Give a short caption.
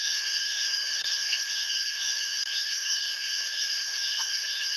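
Dense night chorus of insects and frogs: several steady high trills and buzzes layered over one another.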